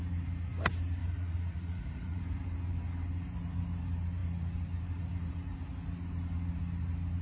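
A single sharp click about a second in: a 4 hybrid club striking the golf ball on a full swing. Under it a steady low rumble.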